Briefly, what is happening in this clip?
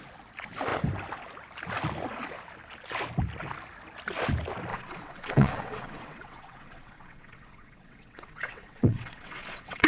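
Paddle strokes pulling a small boat through floodwater.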